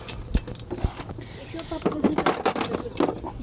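Metal sockets and hand tools clinking as they are dropped and fitted back into a plastic socket-set case, a quick run of small clicks, with a low knock about half a second in.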